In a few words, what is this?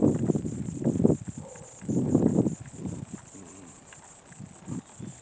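camera handling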